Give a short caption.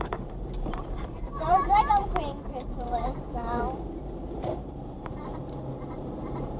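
Steady low engine and road hum inside a moving car's cabin.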